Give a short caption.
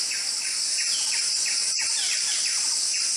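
Forest ambience: a steady high-pitched drone of insects, with small birds chirping in quick, repeated short notes throughout.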